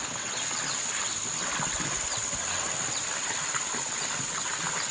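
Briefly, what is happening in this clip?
Steady high-pitched insect drone, like crickets or cicadas, over a low hiss, with faint scattered clicks and rustles.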